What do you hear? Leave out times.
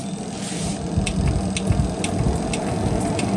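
Spin-dry tub of an LG WP-1650ROT twin-tub washing machine spinning up with a load of wet clothes.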